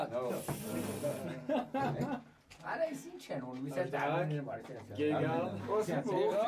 Vank, Arménie - To the monastery
After a terrible storm, some farmers took a car and went here, at the monastery. The old church is on the top of a volcano. They prayed during 10 minutes. Some other people are here. Nobody knows nobody, but everybody discuss. They opened a vodka bottle and give food each others.